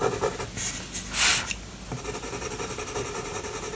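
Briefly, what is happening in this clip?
Coloured pencil rubbing faintly over toothy mixed-media paper as it shades in small circles.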